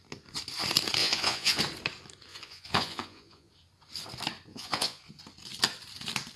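Folded paper instruction leaflet rustling and crinkling as it is handled and unfolded, in irregular bursts with short pauses.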